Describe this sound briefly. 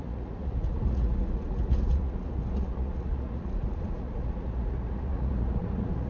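Low rumble of a 2008 Saab 9-5 2.3t's turbocharged four-cylinder engine and its tyres on the road, heard from inside the car while driving.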